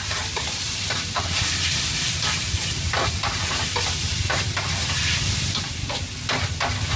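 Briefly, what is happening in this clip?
Noodles and bean sprouts sizzling in hot oil in a wide shallow wok, with a steady hiss, while a metal spatula scrapes and strikes the pan in sharp, irregular clacks as they are stir-fried.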